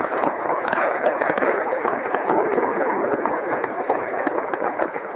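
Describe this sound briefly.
Fireworks: many firecrackers and rockets going off all at once, a dense continuous crackle with countless sharp pops.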